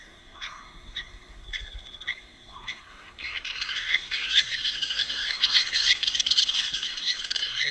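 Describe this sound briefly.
Blacksmith lapwings (blacksmith plovers) giving their metallic 'tink' calls, like a hammer on an anvil.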